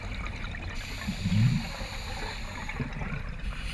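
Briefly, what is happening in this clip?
Underwater noise picked up by a camera: a steady low rumble and hiss of moving water, with a few brief louder swishes.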